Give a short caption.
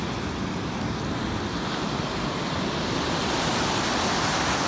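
Ocean surf breaking and washing up the shore, swelling and easing as the waves come in, with wind rumbling on the microphone.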